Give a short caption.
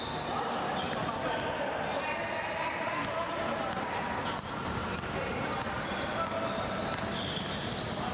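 Basketball bouncing on a hardwood gym floor with indistinct voices echoing through a large hall.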